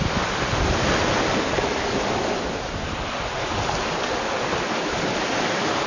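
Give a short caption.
Small waves washing onto a shingle beach, a steady rush of surf, with wind buffeting the microphone.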